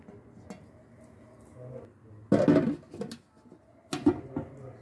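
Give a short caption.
Metal cooking pot and lid being handled.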